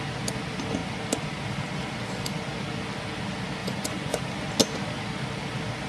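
Scattered light metallic clicks of a T-handle 5/32" Allen key being seated in and turning the small main body bolts of a metal wireline conveyance wheel, over a steady background hiss; the sharpest click comes about four and a half seconds in.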